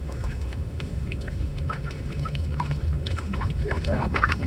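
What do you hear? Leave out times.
Small, irregular water splashes from a hooked crappie thrashing at the surface as it is reeled in to the bank.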